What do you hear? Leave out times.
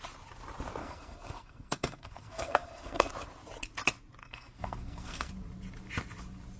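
A spiral notebook and its felt cover being handled.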